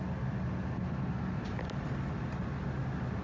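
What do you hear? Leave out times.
AGCO Rogator RG1300C sprayer's engine running with a steady low drone, heard inside the cab.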